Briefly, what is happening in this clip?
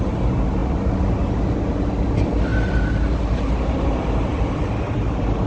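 A heavy diesel engine idling steadily.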